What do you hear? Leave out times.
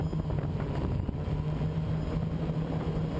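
DJI Phantom quadcopter's motors and propellers whining in flight, heard close up from its onboard camera, the pitch rising and falling as the motors change speed.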